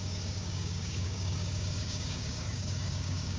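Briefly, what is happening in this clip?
A pair of GE AC4400CW diesel-electric locomotives, each with a 16-cylinder GE 7FDL diesel, running as they approach; a steady low engine drone that grows gradually louder as they come closer.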